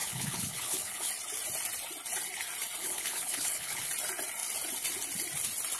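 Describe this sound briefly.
Thin water jets of a ground-level splash fountain spraying up through metal grates and pattering back onto wet stone paving, a steady hiss.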